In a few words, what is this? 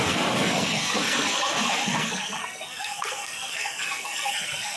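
ocean waves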